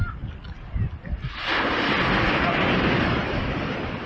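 A wave breaking on the beach. Its rushing wash swells from about one and a half seconds in, then fades over roughly two seconds.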